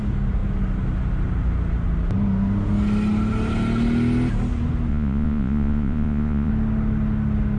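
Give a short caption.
Turbocharged BMW M52 inline-six in an E30, heard from inside the cabin as the car accelerates through the gears. The engine note climbs with each pull and drops at each upshift, several times over.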